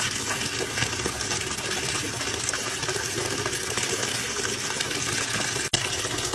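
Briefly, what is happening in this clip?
Water pouring from the fill inlet into a top-load washing machine's drum as it fills, a steady splashing rush onto suds and clothes.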